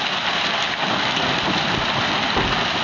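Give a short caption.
Hail and rain pelting down onto pavement and a car: a loud, steady, dense hiss flecked with many sharp ticks.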